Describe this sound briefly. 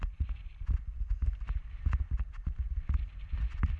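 Mountain bike riding fast down a rocky gravel trail: the tyres crunch over stones and the bike clatters and rattles in many sharp clicks, over a steady low rumble of wind on the handlebar-mounted camera's microphone.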